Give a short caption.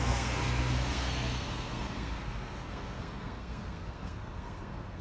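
Street traffic.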